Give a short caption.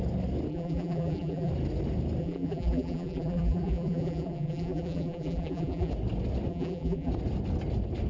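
V8 engine of an off-road Ford Ranger prerunner running under load, heard from inside the caged cab, over a dense low rumble.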